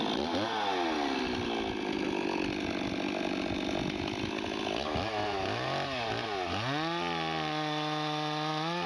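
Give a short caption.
Stock Stihl MS 260 two-stroke chainsaw running at full throttle and cutting slices off a hardwood log.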